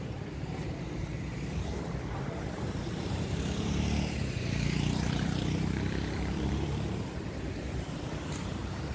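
Road traffic heard from above the road: a steady rumble of passing vehicles, swelling as one passes about three to seven seconds in, then easing off.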